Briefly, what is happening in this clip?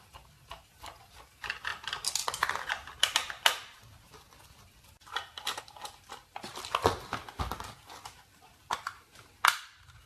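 Plastic case of a parking-sensor display unit being unscrewed and opened with a screwdriver: irregular clicks, scrapes and rattles of the tool and the plastic parts.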